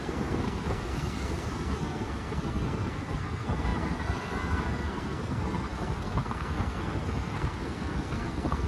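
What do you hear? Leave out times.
Steady road noise of a car driving through city traffic.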